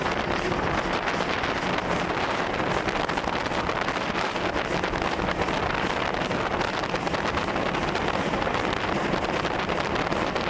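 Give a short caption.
Steady rush of wind buffeting the microphone, mixed with the running noise of an Ivatt steam locomotive moving at speed.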